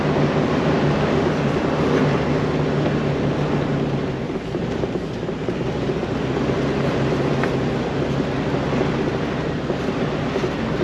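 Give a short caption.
Jeep Wrangler TJ's engine running steadily at low revs as it crawls down a rough off-road trail, with a few faint knocks and rattles over the rocks.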